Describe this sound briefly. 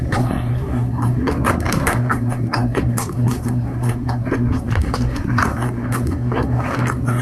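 Close-up mouth sounds of a person biting and chewing a sandwich and fries, with irregular wet clicks and crunches, over a steady low hum.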